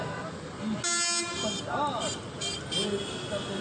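A vehicle horn sounds one short blast about a second in, the loudest sound here, over passing road traffic and voices.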